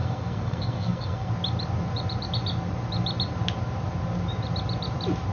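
Baby chick peeping: faint, high-pitched cheeps in quick runs of two to five, repeated every second or so.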